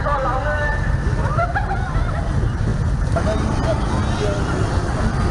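Street ambience: indistinct chatter of people's voices over a steady low rumble of traffic.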